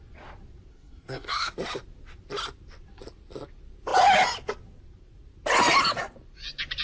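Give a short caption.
Animal calls played as a reconstruction of a Utahraptor's voice: a series of short, hoarse, breathy calls with pauses between them.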